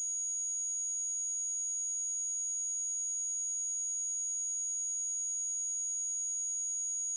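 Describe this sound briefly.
Pure 6705 Hz sine-wave test tone: a single steady high-pitched tone at constant level, with no overtones and no breaks.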